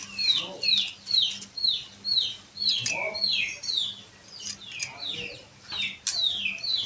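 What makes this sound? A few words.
bird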